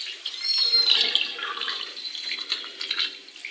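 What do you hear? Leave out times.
Water from a washbasin tap running and splashing as a small kitten is washed by hand in the basin.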